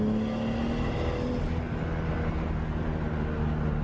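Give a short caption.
Mk4 Toyota Supra's 2JZ straight-six running under way, heard from inside the cabin.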